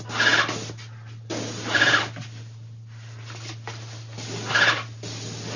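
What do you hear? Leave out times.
Graco X17 airless paint sprayer's gun spraying primer through a fine-finish low-pressure tip, hissing in about eight short bursts as the trigger is pulled for each pass, over a steady low hum.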